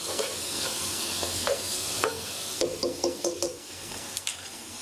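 Chopped onions and green chillies sizzling steadily in hot oil in a pan as they are stirred, with scattered knocks and scrapes of the stirring utensil against the pan and a quick run of them about three seconds in.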